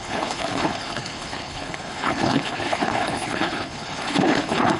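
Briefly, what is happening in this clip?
Jeep Wrangler crawling slowly down a steep rocky trail: engine running low under irregular crunching and scraping of tyres and undercarriage over rock.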